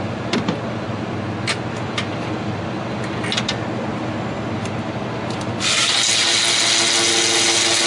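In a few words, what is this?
power tool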